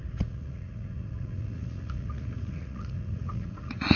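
Sharp metal clicks of a wrench end pushing retaining pins into a Power Pole blade bracket. There is a loud click at the start, a smaller one about half a second later, and a ringing metallic clink near the end, all over a steady low rumble.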